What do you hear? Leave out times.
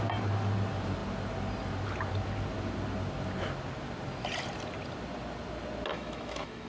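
Grapefruit juice poured from a plastic bottle into a cocktail shaker, a soft trickle of liquid. A few sharp clicks of glass and metal.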